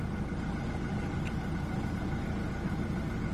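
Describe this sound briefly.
A vehicle engine idling steadily, a low rumble with a few faint clicks.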